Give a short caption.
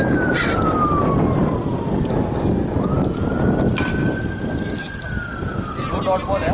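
A distant emergency-vehicle siren wailing.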